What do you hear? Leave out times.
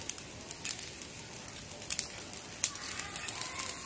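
Satay-marinated chicken feet grilling on a wire rack over hot charcoal: irregular sharp crackles and pops.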